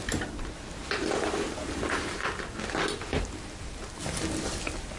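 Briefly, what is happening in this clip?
Close-miked hands brushing and tapping on a beaded, embroidered tablecloth: faint scattered crackles and soft taps.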